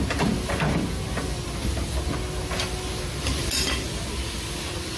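Metal clinks and knocks from a Hyundai Elantra's front lower control arm being worked by hand under the car: a quick cluster of knocks in the first second, a few lighter taps, then one sharp metallic click near four seconds.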